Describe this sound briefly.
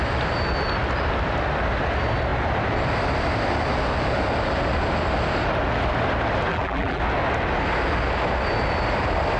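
Strong wind buffeting the microphone: a loud, steady rumble and hiss.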